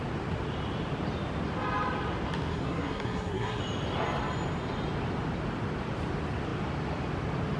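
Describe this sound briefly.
Steady low rumble of an Airbus A320-251N's CFM LEAP-1A jet engines at taxi power as the airliner rolls along the taxiway.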